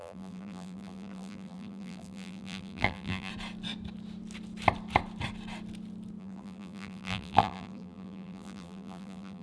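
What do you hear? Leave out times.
Kitchen knife slicing through a roll of gimbap and knocking on a wooden cutting board.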